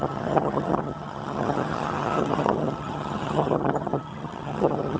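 Tracked excavators working demolition rubble: diesel engines running under a string of clanks and crashes of metal and debris, with wind buffeting the microphone.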